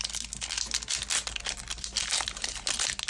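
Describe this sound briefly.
Trading cards and a foil booster-pack wrapper being handled, giving a dense, irregular run of crinkles and small clicks.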